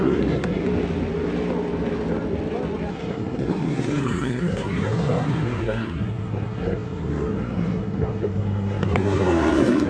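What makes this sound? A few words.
motorcycle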